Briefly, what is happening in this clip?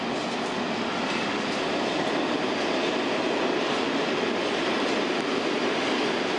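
R32 subway train pulling into the station.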